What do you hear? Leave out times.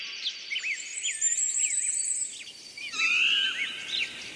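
Birds chirping and calling: a busy mix of short whistled chirps and fast repeated trills.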